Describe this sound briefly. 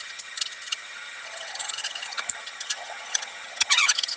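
Small clicks and taps of a screwdriver and hands on an e-bike's plastic battery cover as its screws are backed out.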